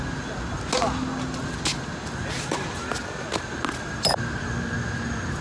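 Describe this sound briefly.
A tennis rally: about six sharp pops of the ball coming off racket strings and the court, some close and loud and some far off and faint.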